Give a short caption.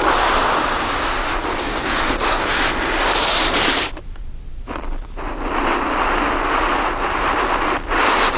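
Ink-laden bamboo calligraphy brush dragged across paper, amplified through contact microphones on the sheet: a rough scratching rub in long strokes.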